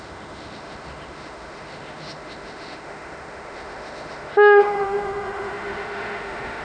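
Horn of an approaching red DB regional diesel multiple unit: one short, loud single-tone blast about two-thirds of the way in, trailing off over about a second, sounded as a warning to an animal on the track ahead.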